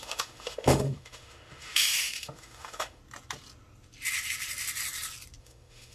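A plastic packet of small glass flat-back rhinestones being handled and emptied: a sharp thump about a second in, then two rustling, crinkling bursts as the packet is torn open and the stones are tipped into a clear plastic tray.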